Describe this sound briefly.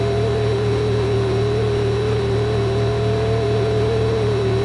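A steady drone: a slightly wavering mid-pitched tone over a constant low hum and hiss.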